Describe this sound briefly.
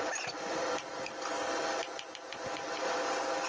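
Chef's knives chopping bell peppers on a plastic chopping board: a run of sharp knife taps against the board.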